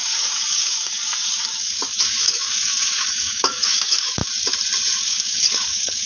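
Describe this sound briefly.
Chopped onion and slit green chillies sizzling as they fry in hot mustard oil in a metal kadai, with a flat metal spatula scraping and clicking against the pan as they are stirred.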